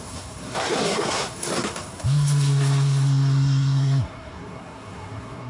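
Fabric and bag rustling as clothes are packed, then a mobile phone buzzing on vibrate for about two seconds, an incoming call.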